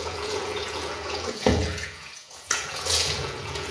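Tap water running and splashing into a sink, with sudden louder splashes about one and a half and two and a half seconds in.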